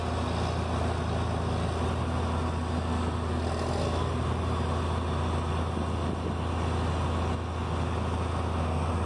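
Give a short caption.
Diesel engine of a tracked tractor running steadily under load, driving a grain cart's unloading auger as corn goes into a semi's grain trailer: a low, even drone with a faint higher whine.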